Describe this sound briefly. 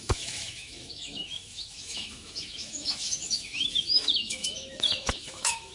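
Small birds chirping, many short high chirps through the whole stretch, broken by a few sharp clicks.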